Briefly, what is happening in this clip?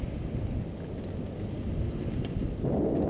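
Street traffic heard from a moving bicycle.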